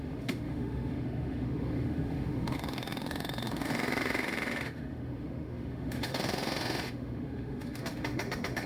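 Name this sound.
hydraulic tool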